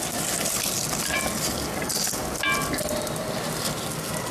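Soft rustling and light clicks of sliced onion being dropped by hand into a ceramic bowl of sliced peppers, with one brief ringing clink about halfway through.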